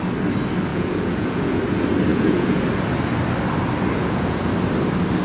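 Steady low rumble of distant road traffic, with no sound from the squirrel itself.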